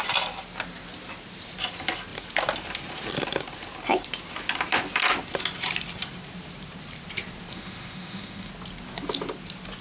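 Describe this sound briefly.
Small plastic clicks and taps as Playmobil figures are handled and set down on a tabletop, coming irregularly.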